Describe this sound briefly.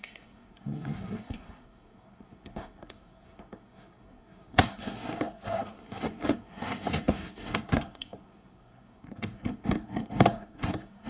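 Corrugated cardboard box being opened by hand: its sealed flaps are pried, rubbed and scraped apart in irregular bursts of short scrapes and clicks, with quiet pauses between.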